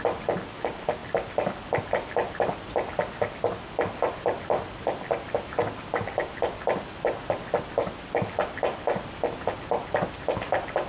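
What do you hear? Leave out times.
A cat eating or drinking at its dish.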